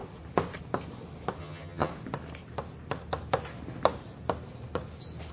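Chalk writing on a blackboard: a quick, uneven series of sharp taps and short strokes as letters are chalked.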